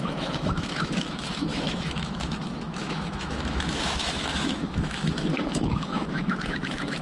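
Hands being washed under a thin trickle of water from a plastic bottle: faint wet rubbing, splashing and dripping, with many small clicks and one dull low thump about five and a half seconds in.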